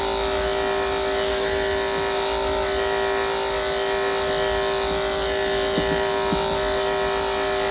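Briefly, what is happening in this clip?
Corded electric dog grooming clippers fitted with a number 10 blade, running with a steady hum while shaving matted fur on the inside of a puppy's hind leg.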